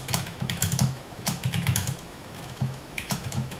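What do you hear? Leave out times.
Typing on a computer keyboard: a run of irregular keystrokes with short pauses between bursts.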